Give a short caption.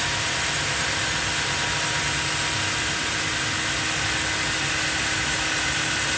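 Sawmill band saw running and cutting lengthwise through a huge Japanese cedar (sugi) log: a loud, steady mechanical rush.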